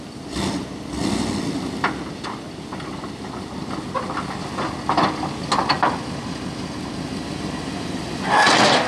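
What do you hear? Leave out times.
Ford F350's 7.5-litre gasoline V8 running low and steady as the plow truck creeps forward.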